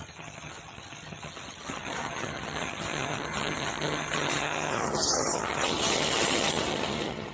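Anar flower-pot fountain fireworks burning, a steady spraying hiss flecked with crackles that swells through the middle and dies down near the end.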